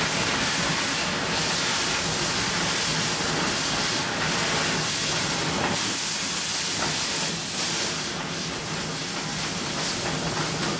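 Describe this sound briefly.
Mazak Optiplex 3015 fiber laser cutting 0.8 mm stainless steel with nitrogen assist gas: a loud, steady hiss of the gas jet at the cutting head, over a faint low hum.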